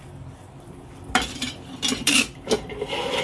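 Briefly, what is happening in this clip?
Metal spatula scraping and clinking against a charcoal grill's cooking grate as grilled buns are lifted off, in irregular knocks and short scrapes.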